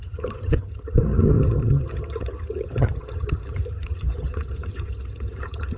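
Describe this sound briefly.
Muffled underwater water noise picked up by a camera in a waterproof housing while snorkeling: a steady gurgling, sloshing wash with a few sharp knocks.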